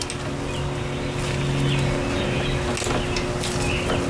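A ratchet with an 8mm socket clicking a few times, irregularly, as it loosens the negative battery terminal nut. Birds chirp in the background over a steady low hum.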